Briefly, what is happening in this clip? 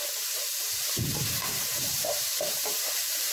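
Spiced bitter field beans sizzling in oil in a pan while a wooden spatula stirs and scrapes through them, with a couple of light clicks of the spatula on the pan.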